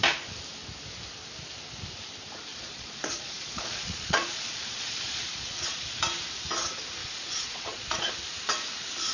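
Mixed vegetables with freshly added green capsicum sizzling in oil in a kadai while a spatula stirs and scrapes them against the pan. The sizzle grows louder about three and a half seconds in, and the spatula strokes come more often in the second half.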